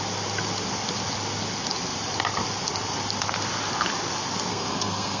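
Dried corn kernels parching in a frying pan over a campfire, with a few sharp pops scattered through as their shells crack, over a steady low hiss.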